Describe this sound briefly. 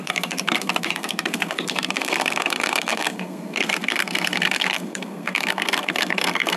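Epomaker TH80 mechanical keyboard with factory-lubed Gateron Pro Red linear switches being typed on at a fast, steady pace.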